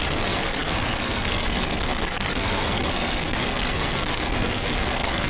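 Loud, steady engine and road noise of an old fire truck, heard from inside its cab while driving.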